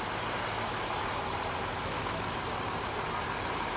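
An engine running steadily with a low hum, amid outdoor background noise.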